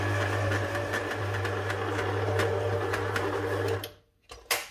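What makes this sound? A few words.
stand mixer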